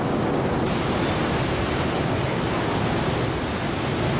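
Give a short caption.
City street traffic noise: a steady rush of passing cars with engine hum, changing abruptly at several edits.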